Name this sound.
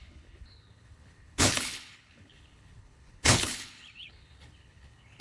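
air rifle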